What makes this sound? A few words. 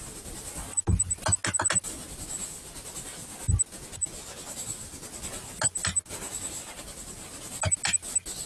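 computer clicks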